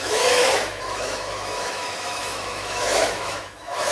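Small brushed electric motor of a 1/16-scale RC monster truck whining, with its tyres scrubbing on a polished floor. The sound swells and fades as the throttle is worked, with a brief drop near the end.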